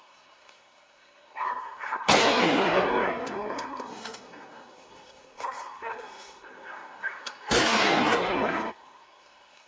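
Two hunting-rifle shots about five seconds apart, each a sudden loud crack that echoes and dies away slowly. The second is cut off sharply after about a second. Before each shot comes a quick run of short, high-pitched yelps, like a dog.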